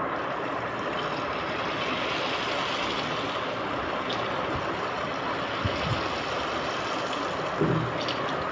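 Hot oil sizzling steadily as spoonfuls of jackfruit batter are dropped in and deep-fry, with a couple of faint ticks from the spoon.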